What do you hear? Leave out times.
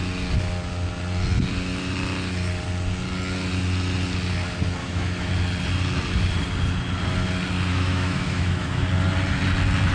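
A brush cutter's small engine runs with a wavering pitch as it is swung through grass.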